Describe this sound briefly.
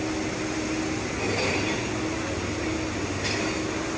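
A truck-mounted crane's engine running at a steady hum, with a few short knocks.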